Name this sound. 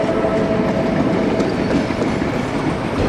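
steam whistle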